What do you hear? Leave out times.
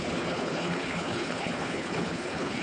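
Boeing 777's twin jet engines running at taxi power.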